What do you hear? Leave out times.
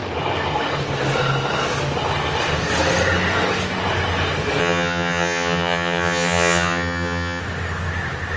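Diesel train passing close by: a steady low engine drone with wheels clacking over rail joints.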